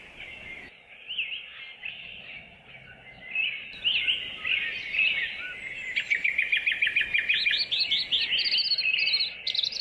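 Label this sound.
bird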